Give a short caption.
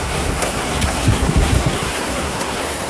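Choppy sea waves washing continuously over a rocky shore, with wind noise on the microphone.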